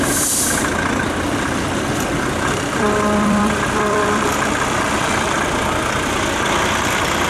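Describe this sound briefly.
Heavy diesel trucks and their trailers running slowly past in a line, a steady low engine rumble.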